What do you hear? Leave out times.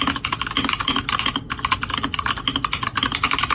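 Fast, continuous typing on an Alice-layout split mechanical keyboard with lubed, filmed, retooled Cherry MX Brown switches and SA-profile keycaps in a frosted acrylic case.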